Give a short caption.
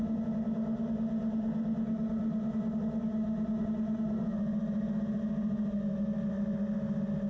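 FPV racing drone's motors and propellers whining loudly and steadily.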